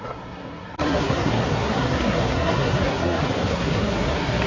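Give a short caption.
Soft footsteps crunching on a gravel trail over a faint steady hiss.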